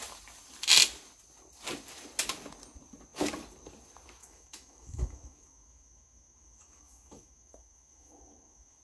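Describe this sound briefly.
Scattered crunching and rustling noises.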